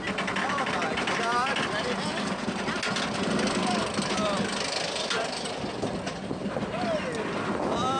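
Bolliger & Mabillard steel roller coaster train cresting the lift hill, the lift-chain clicking running on rapidly for the first couple of seconds, then rushing down the drop with steady wind and track noise. There are two sharp clacks, and riders give short yells.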